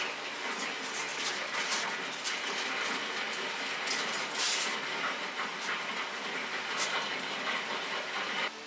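Crinkling and rustling of a clear plastic bag being handled, in irregular bursts over a steady hiss; the hiss drops off suddenly near the end.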